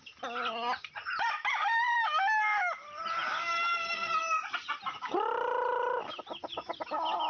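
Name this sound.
chicken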